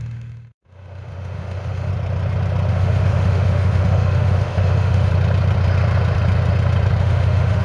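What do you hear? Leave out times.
Small crawler tractor's engine running steadily under load while pulling a plough.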